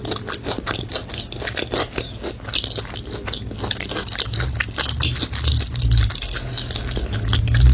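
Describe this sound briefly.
Close-miked chewing of a toasted sandwich: many small crunches of the crisp toasted bread.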